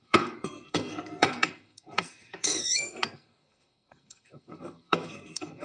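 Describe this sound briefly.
Irregular bursts of metal scraping, clinking and squeaking as a cast-iron turbo housing and hand tools are handled and shifted on a drill press table.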